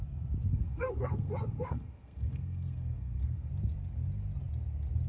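A low, steady rumble, with a short quavering animal call about half a second in whose pitch wavers up and down four times.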